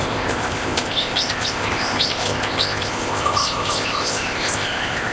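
Small birds chirping: a quick run of short, high chirps from about half a second in until past the middle, over a steady background hubbub.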